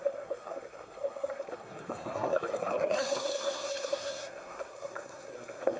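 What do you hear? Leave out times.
A scuba diver breathing through a regulator underwater, about four slow breaths. Each breath is a hiss from the regulator's demand valve on the inhale and a burst of bubbles on the exhale.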